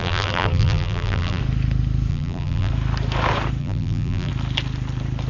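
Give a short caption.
Off-road 4x4 engine running steadily at low speed, with stones and gravel crunching and scraping under the tyres on a rough dirt track.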